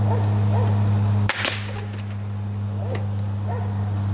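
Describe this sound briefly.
Pneumatic nail gun firing single shots into the wooden box.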